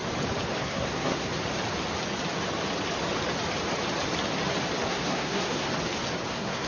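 Heavy rain falling steadily: an even, unbroken hiss of many drops, with no pauses or gusts.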